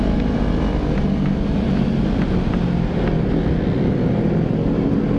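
Sport motorcycle engine running at a steady cruise, with wind rushing over the microphone.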